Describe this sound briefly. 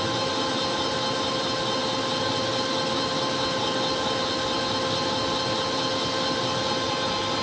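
Moore 450 CP jig grinder's high-speed grinding spindle running steadily at a very slow feed: an even hiss with several steady whining tones.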